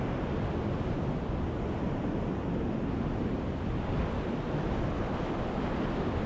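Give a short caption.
Whitewater rapids rushing steadily in a continuous, even wash of water noise.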